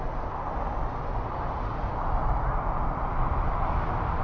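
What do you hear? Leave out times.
Outdoor background noise.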